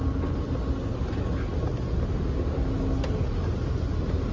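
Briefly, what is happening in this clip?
Escalator running: a steady low rumble with a faint steady hum.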